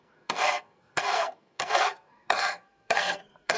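A hand file rasping across the back edge of a rusty steel spade in short push strokes, about eight in an even rhythm, sharpening the bevel.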